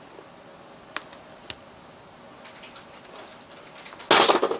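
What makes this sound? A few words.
knock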